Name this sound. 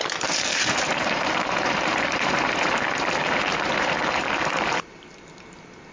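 carbonated drink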